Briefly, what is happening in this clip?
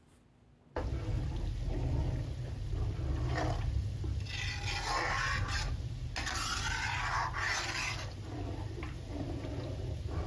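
Metal spatula stirring and scraping melting butter around a kadhai as it bubbles and cooks down into desi ghee.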